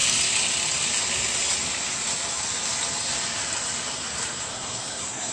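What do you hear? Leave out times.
LeMax Christmas village toy train running around its oval track.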